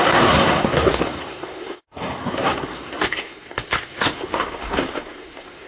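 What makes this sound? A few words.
machete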